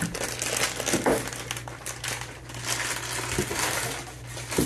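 Plastic packaging crinkling and rustling as pet products are handled in a cardboard box, with a sharp knock a little over a second in and a couple of softer knocks later.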